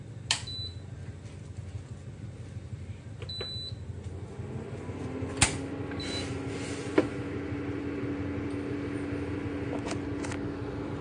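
A few sharp clicks and clinks around a stainless steel cooking pot, the loudest about five and a half seconds in as a hand works over the pot, over a steady kitchen hum that gains a low steady tone about halfway through.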